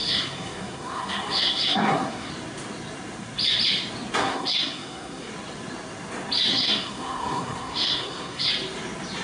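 Small birds chirping: short, high chirps, single or in pairs, every second or so over faint outdoor background noise. There is one louder short sound about two seconds in.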